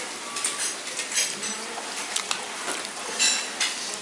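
Metal spoon clinking against a soup bowl and a rice plate as beef soup is ladled onto rice: a few sharp clinks, two close together near the end.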